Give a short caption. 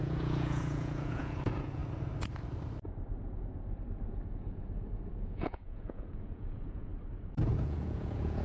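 Motorbike riding along a road: steady engine and road noise, broken off abruptly several times.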